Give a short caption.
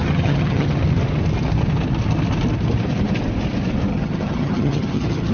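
Automatic soft-cloth tunnel car wash heard from inside the car: a steady, loud rush of water spraying and cloth strips rubbing and slapping across the body and glass, with many small ticks of spray and cloth hitting the windows.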